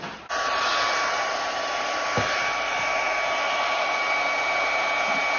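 Handheld hair dryer with a comb attachment blowing steadily: rushing air with a constant motor whine. It cuts in abruptly just under half a second in, and there is a single brief knock midway.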